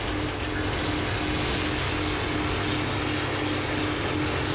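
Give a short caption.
A machine running steadily: a constant hum holding one unchanging tone, with some wind hiss over it.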